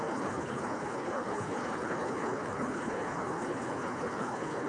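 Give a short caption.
Fast-flowing mountain river running over rocks and riffles, a steady, unbroken rush of water.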